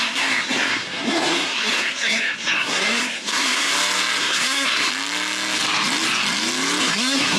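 Mega truck's engine revving hard, its pitch rising and falling about twice a second as the throttle is worked over the dirt humps.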